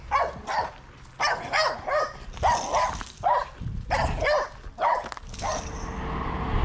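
A dog barking in a run of short barks, then a car approaching on the road near the end, its noise rising.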